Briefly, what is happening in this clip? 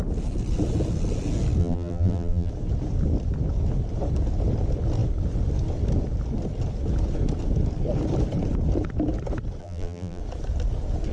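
Wind buffeting a camera microphone during a mountain-bike ride: a loud, steady rumble, with a few short stretches of hiss and the odd sharp click.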